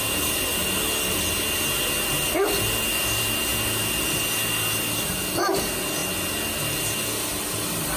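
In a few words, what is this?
dog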